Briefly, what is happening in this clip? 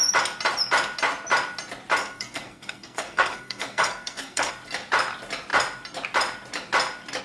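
Hydraulic engine crane being pumped by hand to raise its boom.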